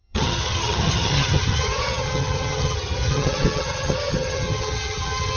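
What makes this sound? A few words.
drone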